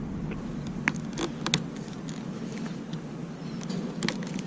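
A few light, sharp clicks and snaps from hand cutters being worked at a zip tie on a motorcycle's wiring harness, grouped about a second in and again near the end, over a faint steady low hum.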